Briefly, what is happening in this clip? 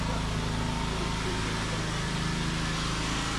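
An engine running steadily at a constant speed.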